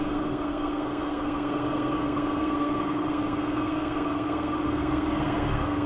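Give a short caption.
Steady mechanical drone, an unchanging hum at one pitch.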